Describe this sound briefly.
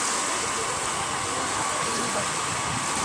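Steady rush of running water at a water-park pool, with a faint steady tone underneath.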